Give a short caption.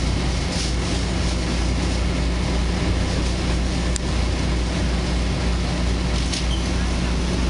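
Steady low hum of a stopped Metro-North electric commuter train, heard from inside the passenger car.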